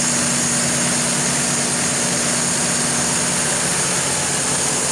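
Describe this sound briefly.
Mitsubishi S12A2 V12 diesel engine of a Kohler 760 kW generator set running steadily, with a low multi-tone hum and a high hiss over it.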